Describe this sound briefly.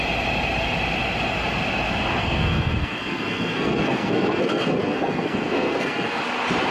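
Tokyo Metro Marunouchi Line 2000 series subway train pulling out of a station. Its traction motors give a whine that rises slowly in pitch as it gathers speed, and its wheels click over the rail joints as the cars pass.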